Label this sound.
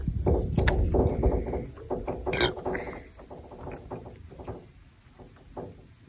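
fishing reel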